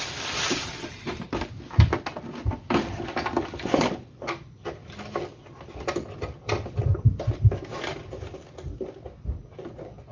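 Shredded paper and cardboard scraps pouring out of a plastic toy garbage truck's bin onto a wooden floor in a rustling patter. This is followed by a hand rustling and scraping the last scraps out of the plastic bin in scattered light clicks.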